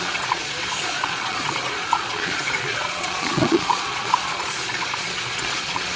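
Drip coffee maker brewing: coffee trickling into the glass carafe with small drips and gurgles, and a louder gurgle about three seconds in.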